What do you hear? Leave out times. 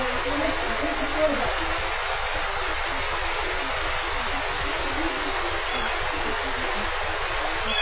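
A steady rushing hiss with no clear pitch or rhythm.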